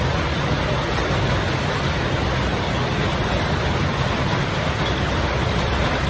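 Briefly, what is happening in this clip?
Heavy rain falling steadily onto corrugated metal roofs, a continuous even hiss with no breaks.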